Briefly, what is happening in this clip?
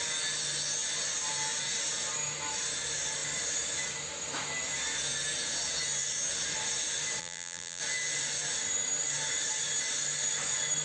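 Steady mechanical noise, a continuous hiss with a few constant tones and a low hum, unbroken throughout.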